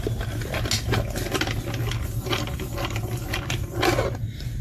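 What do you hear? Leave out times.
Small hand-cranked die-cutting machine turning, its rollers pressing a metal die and acrylic cutting plates through: a run of irregular small clicks and creaks.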